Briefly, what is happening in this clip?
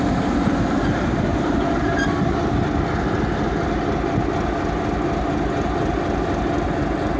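ČD class 749 'Bardotka' diesel-electric locomotive hauling a passenger train into the station.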